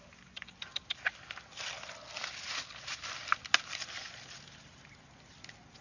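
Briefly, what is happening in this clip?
Dry corn husks crackling and rustling as they are torn off an ear of dried corn by hand.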